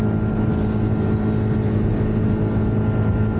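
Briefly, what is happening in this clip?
Cabin noise of an Airbus A330-300's Rolls-Royce Trent 700 engines at takeoff power as the airliner leaves the runway and climbs.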